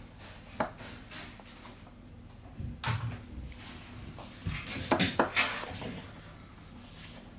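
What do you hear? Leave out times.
Small scattered clicks and taps of a precision screwdriver and small metal and plastic smartphone parts being handled on a work surface.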